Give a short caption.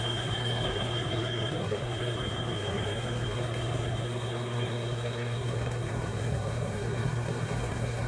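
Diesel engine of a steel river cargo barge running steadily as it passes close by, a deep even hum.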